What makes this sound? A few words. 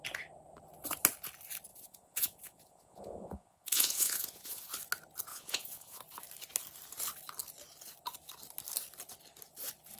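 slime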